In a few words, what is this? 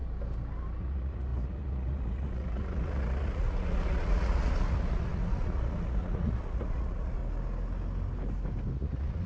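wind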